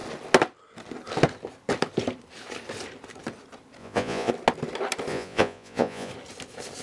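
Cardboard advent calendar box handled by hand: irregular taps, scrapes and rustles of fingers and palms on the card as it is turned over.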